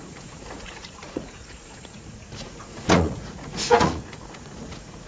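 Two loud knocks on a small boat's hull, less than a second apart, a little past halfway, with a few lighter knocks around them, as the boat is pushed off from the bank.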